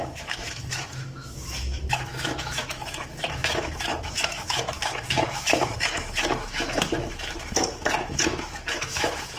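Metal spoon beating thick gram-flour (besan) batter in a bowl, tapping and clicking against the bowl in a quick, irregular run.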